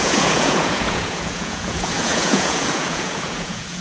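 Small waves lapping and washing at the shoreline, swelling and easing slowly, with wind buffeting the microphone.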